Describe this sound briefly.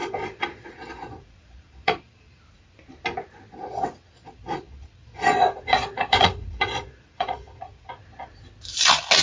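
Restored old steel scissors being worked and cutting masking tape and paper: scattered metallic clicks of the blades and short snipping cuts.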